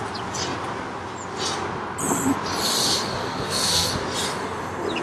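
Small garden birds at feeders giving a string of short, high chirps, one every second or so, over a steady background hiss.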